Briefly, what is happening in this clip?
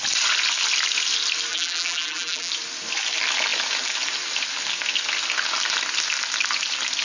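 Raw potato wedges deep-frying in hot oil in a frying pan: a dense, steady crackling sizzle.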